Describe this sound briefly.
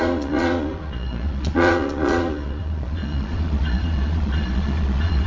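Approaching Norfolk Southern freight train with its diesel locomotive rumbling steadily.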